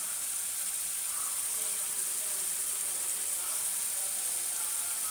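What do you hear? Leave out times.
A spice paste of onion, ginger and garlic with ground spices sizzling steadily in oil in a non-stick pan, with a metal spatula stirring it now and then. The paste is being fried down until it is well cooked.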